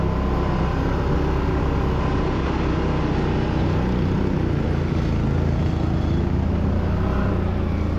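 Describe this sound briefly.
Quad bike (ATV) engine running under way, its pitch drifting slightly up and down.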